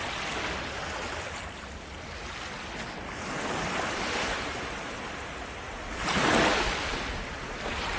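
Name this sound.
ocean waves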